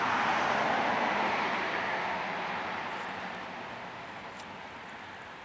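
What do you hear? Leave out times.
A car driving past on asphalt.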